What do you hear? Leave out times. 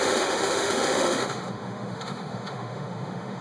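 Bernina Record 830 sewing machine running steadily, stitching a zigzag through six layers of denim.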